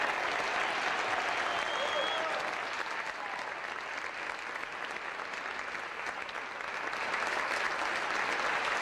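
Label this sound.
audience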